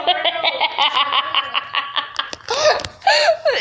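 A person laughing in a fast run of high-pitched giggles, breaking into longer, higher squeals of laughter about halfway through.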